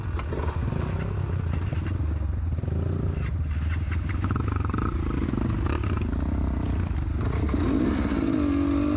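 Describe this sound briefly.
Dirt bike engine running while riding an off-road trail.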